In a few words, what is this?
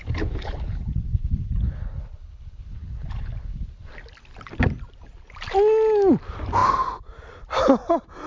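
kayak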